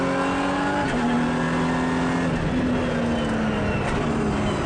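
Lotus race car engine heard from inside the cabin, pulling hard with its pitch climbing. It breaks briefly about a second in at a gear change, climbs again, then falls in pitch through the second half as the car slows, over a steady rumble of road noise.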